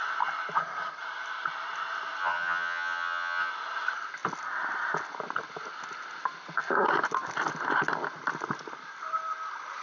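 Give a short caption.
Lake water sloshing, gurgling and splashing right at the microphone, which sits at the waterline.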